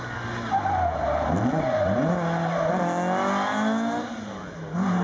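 Rally car engine revving hard, pitch dropping and jumping through gear changes and then climbing as it accelerates away, with tyres skidding through the corner. The car going by is a Mk1 Ford Escort rally car.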